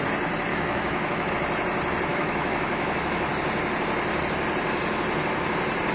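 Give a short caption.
Eicher tractor's diesel engine running at a steady speed while it drives the front loader's hydraulics to lift the bucket.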